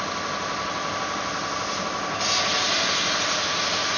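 Laser cutting machine running as its head cuts a plywood sheet: a steady machine hum and hiss with a thin constant whine, the hiss growing brighter about two and a half seconds in.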